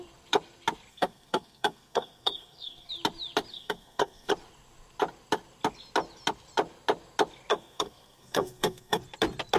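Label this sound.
knife chopping bamboo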